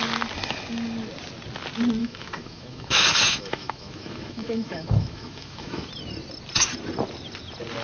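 Air hissing briefly from a van's tyre valve as a pencil-style tyre pressure gauge is pressed onto the valve stem, about two and a half seconds in, followed by a second, shorter burst near the end.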